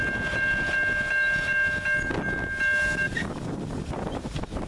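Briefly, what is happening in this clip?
Freight train of boxcars rolling away, a low rumble of wheels on the rails.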